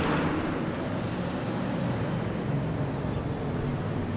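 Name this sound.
traffic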